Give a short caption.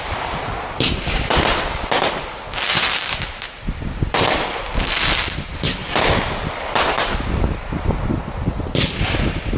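Loco Loco, a PyroShopper 20 mm, 48-shot firework battery, firing shot after shot.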